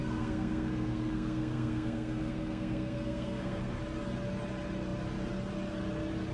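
Steady vehicle rumble with a low hum from the wheeled training cart rolling behind a sled-dog team through a corrugated metal culvert.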